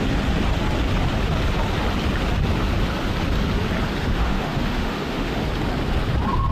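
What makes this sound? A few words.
fountain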